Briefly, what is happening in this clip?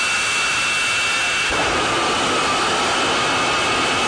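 Jet engine of a jet-powered drag car running on the strip: a steady high-pitched whine with several held tones over a dense rush.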